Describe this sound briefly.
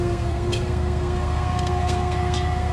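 Farm machinery engine running steadily with a whining tone, over scattered clicks and rattles as the rye is unloaded.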